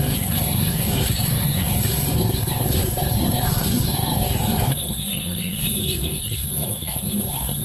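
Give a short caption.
Open-field ambience.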